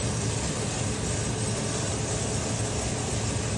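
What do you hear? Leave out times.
A shoe-finishing machine running while a leather boot's sole edge is sanded.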